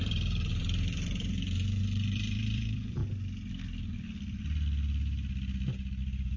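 Engine of a 2003 Ford Focus running under way, a low steady drone that shifts in pitch a few times. The engine has a slight miss and is running on three of its four cylinders.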